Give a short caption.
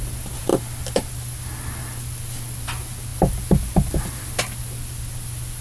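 Light plastic clicks and taps as small square ink pads and a clear acrylic stamp block are handled and set down on a craft mat.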